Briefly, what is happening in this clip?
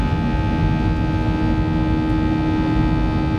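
Cabin noise inside a Boeing 737-700 climbing after takeoff: a steady rush of airflow and its CFM56-7B turbofan engines at climb power, with several steady whining engine tones over it.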